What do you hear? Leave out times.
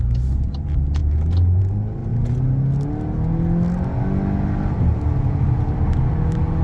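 Volkswagen Golf GTI's 2.0-litre turbocharged four-cylinder heard from inside the cabin while driving.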